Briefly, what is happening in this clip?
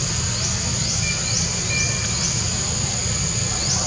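A chorus of insects buzzing on a steady high note.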